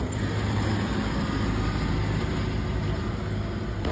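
Steady low engine hum over street traffic noise, with a sharp click about a third of half a second in and another near the end.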